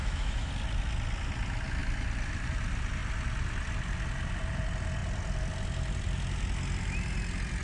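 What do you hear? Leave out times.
Farm tractor engines running as the tractors move off one after another, a steady low engine note throughout.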